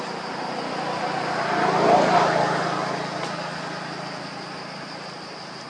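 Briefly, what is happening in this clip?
A vehicle passing by.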